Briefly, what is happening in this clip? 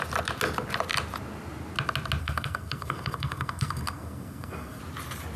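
Fast typing on a GMMK Pro mechanical keyboard with lubed Akko Matcha switches and DSA-profile keycaps: a dense, even run of key clicks.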